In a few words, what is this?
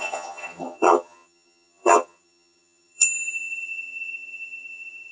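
dog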